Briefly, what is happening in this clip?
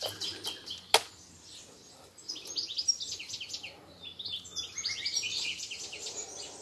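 Birds chirping and twittering in the background, many short high calls in irregular runs.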